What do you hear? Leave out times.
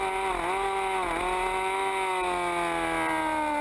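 Suzuki GSX-R 600 inline-four race engine at high revs on track.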